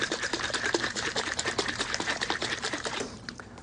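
Corn syrup and water sloshing inside a capped clear bottle shaken hard by hand to mix them, a rapid even rhythm of sloshes that stops about three seconds in.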